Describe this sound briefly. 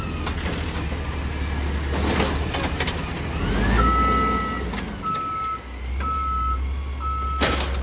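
Automated side-loader garbage truck at work.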